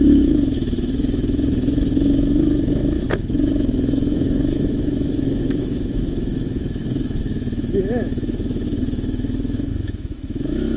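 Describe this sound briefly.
Dirt bike engine idling steadily.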